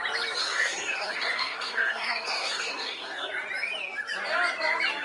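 Many caged competition songbirds singing at once: a dense, overlapping chorus of chirps, whistles and trills from several birds together.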